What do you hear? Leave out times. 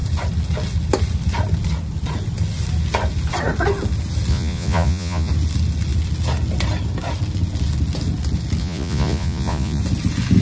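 Fried rice stir-fried in a non-stick wok.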